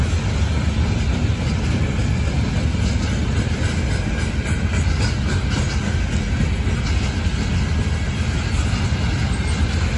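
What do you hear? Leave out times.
Freight train cars rolling past: a loud, steady rumble of steel wheels on the rails, strongest in the low end. The cars are a mixed manifest of boxcars, a tank car and covered hoppers.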